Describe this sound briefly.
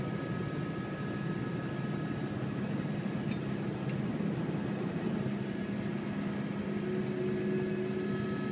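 Helicopter engine and rotor running, heard from inside the cabin: a loud, steady drone with several high whining tones over it.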